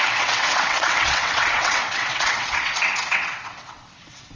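A lecture-hall audience applauding, a dense patter of claps that fades out about three and a half seconds in.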